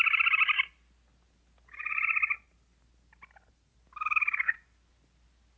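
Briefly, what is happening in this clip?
Raccoons chittering: a quick string of short, squeaky calls, many falling in pitch.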